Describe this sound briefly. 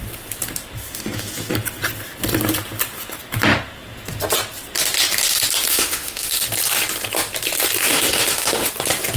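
Baseball card pack's wrapper being torn open and crinkled.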